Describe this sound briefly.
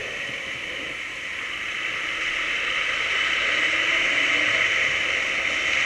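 Road and tyre noise of a vehicle driving on a wet street, heard from inside the cabin, growing steadily louder as it pulls away and gathers speed.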